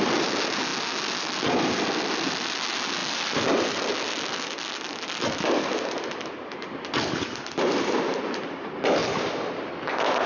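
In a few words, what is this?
fireworks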